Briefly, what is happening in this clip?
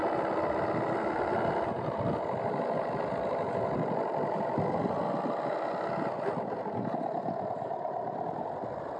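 A 3D-printed 1/8-scale RC Land Rover Discovery 5 driving through snow: its drive motor and gears whine under the simulated engine sound played by its onboard sound unit.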